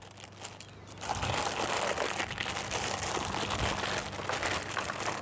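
Plastic packaging crinkling and crackling as it is handled and pulled open. It grows louder and denser about a second in.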